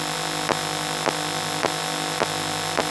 Rue de lOrme de Chamars, Besançon, France - Borne velocity - Arsenal
micro Elektrosluch 3+
Festival Bien urbain
Jérome Fino & Somaticae